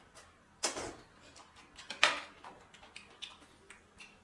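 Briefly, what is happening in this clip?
Close-up eating sounds of noodles being slurped and chewed from a paper cup with chopsticks: about five short, loud slurps, irregularly spaced, with small mouth and utensil clicks in between.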